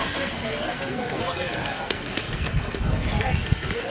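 Background chatter of several voices overlapping, players and spectators around a youth baseball field, with a low rumble of wind on the microphone.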